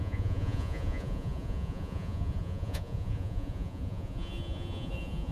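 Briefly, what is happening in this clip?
Steady low rumble of street background noise, mostly traffic.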